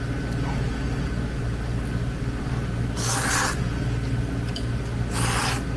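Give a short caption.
A person slurping wide noodles.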